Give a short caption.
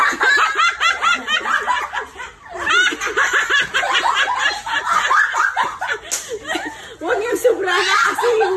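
Several girls laughing together in excited waves.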